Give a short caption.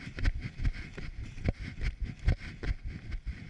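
Running footsteps on a trail thickly covered in dry fallen leaves.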